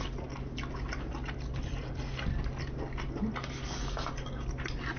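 A person chewing food close to the microphone, with irregular small clicks and wet mouth sounds.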